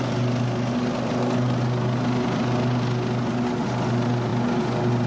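Ride-on lawn mower's engine running steadily under load while it cuts grass, a constant low hum with a broad whirr over it, heard from the driver's seat.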